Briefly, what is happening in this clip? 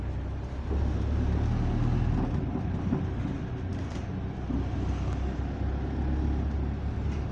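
Single-deck bus engine running, heard from inside the passenger saloon as a steady low drone with the interior rattling; the exhaust is slightly blown.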